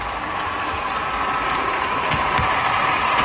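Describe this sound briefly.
Model train running past: a Dapol Class 68 model locomotive hauling Accurascale Mk5 coaches, its motor giving a steady whine that grows louder as it comes close.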